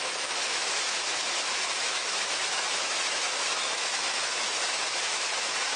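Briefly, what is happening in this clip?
Artificial waterfall: a single stream of water falling from a spout into a shallow stone pool, splashing with a steady, even rush.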